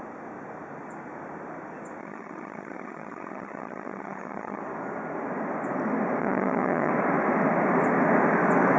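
Boeing 747-400 jet engines on the landing roll: a steady rushing jet noise that swells from about halfway through as the airliner rolls nearer.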